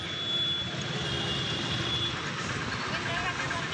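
Busy road traffic close by: cars, motorcycles and auto-rickshaw engines running and passing, heard as a loud steady rush. A thin high steady tone is held through the first half.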